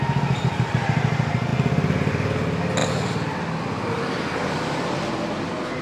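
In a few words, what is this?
motorcycle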